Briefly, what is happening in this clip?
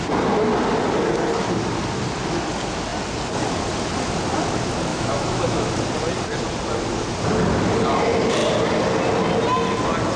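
Station machinery of a 1979 Montaz Mautino six-seat detachable gondola lift running: a steady mechanical rumble from the tyre conveyor and the cabins rolling along the station rails, with occasional knocks. Voices can be heard over it.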